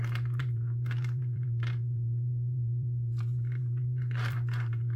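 A steady low electrical hum, with a few faint clicks and clinks as a gold-tone metal necklace is handled.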